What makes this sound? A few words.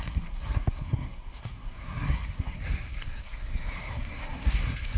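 rowing oars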